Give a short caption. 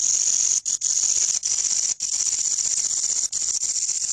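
Katydid stridulating, very loud at close range: a continuous high-pitched, rapidly pulsing buzz that breaks off briefly several times.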